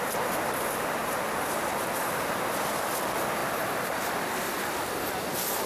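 Steady rushing of a distant waterfall heard across a gorge, even and unbroken, with a few faint high chirps over it.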